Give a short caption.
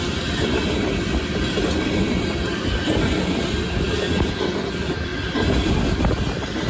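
Freight train of coal cars rolling past: steady rumble and rattle of steel wheels on the rails.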